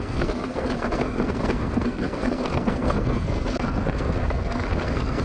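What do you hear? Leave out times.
Mountain bike rolling along a dirt and gravel trail, with wind rushing over the microphone and tyre noise from the loose ground. A steady low hum runs underneath.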